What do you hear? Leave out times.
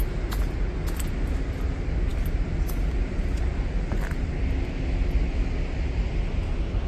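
Steady low rumble of background noise with scattered light clicks.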